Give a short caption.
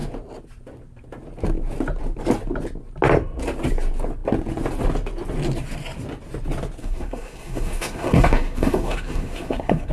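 Keyboard packaging being unpacked by hand: plastic and cardboard rustling and crinkling, with scattered clicks and knocks.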